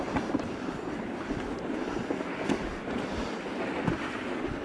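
Footsteps crunching now and then on a snow-dusted gravel road, under steady wind noise on the microphone.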